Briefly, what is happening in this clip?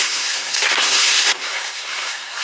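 A cardboard shipping box being handled and opened.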